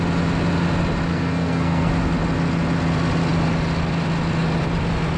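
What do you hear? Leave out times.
Oliver 2255 tractor's Caterpillar 3150 V8 diesel engine running at a steady speed while the tractor drives through snow.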